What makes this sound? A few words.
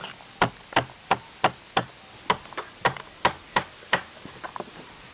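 knife chopping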